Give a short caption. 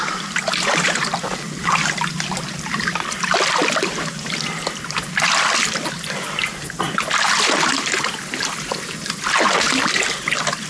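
Water trickling and splashing as a beaver pond drains through a breach in the dam.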